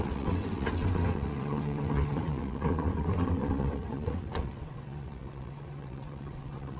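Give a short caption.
Rear-loading recycling truck's engine running, its pitch stepping up and down as the hydraulic rear bin lifter raises and tips wheelie bins into the hopper.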